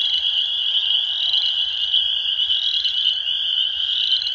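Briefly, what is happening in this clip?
Dense chorus of spring peepers, a continuous high peeping.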